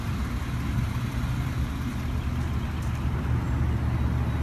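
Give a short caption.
Wind buffeting the microphone outdoors.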